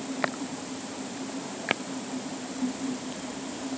wires grown into a maple
this maple tree in Southern Estonia houses a frog and a hornet nest. metal cord tied around its trunk have now grown into its bark. contact mics on the cords deliver the evening wind and perhaps there are hints of the wasp nest action in the left ear...
recorded for WLD: world listening day 2011